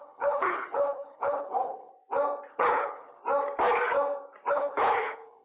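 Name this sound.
dog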